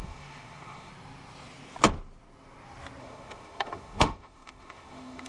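Rear seat and doors of a Toyota Tacoma crew cab pickup being handled: three separate thumps about two seconds apart, the last the loudest.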